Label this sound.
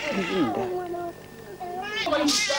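baby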